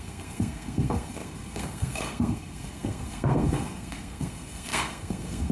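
Willow rods rustling and knocking against each other as a long willow stick is woven around a willow heart frame: scattered soft clicks and rubs, the loudest about three seconds in.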